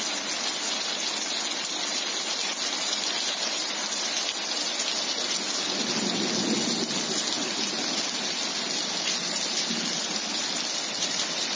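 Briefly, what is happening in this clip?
Heavy rain falling on an asphalt road and wet paving slabs, a steady hiss of splashing drops.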